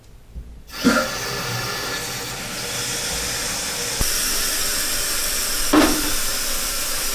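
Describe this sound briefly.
Light clicks of the toilet's braided supply line being fastened.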